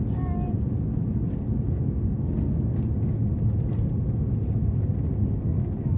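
Steady low roar inside the cabin of an Airbus A350-900 on its landing approach: airflow and its Rolls-Royce Trent XWB engines, heard through the fuselage at an even level.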